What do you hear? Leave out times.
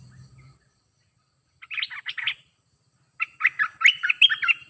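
A bulbul singing in short, rapid, bubbling phrases, about seven in all with pauses between them.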